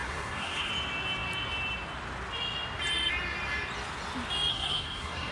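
Steady city traffic noise, with three short high-pitched tones about a half, two and a half and four and a half seconds in.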